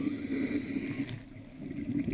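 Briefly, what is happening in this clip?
Scuba diver breathing through a regulator underwater.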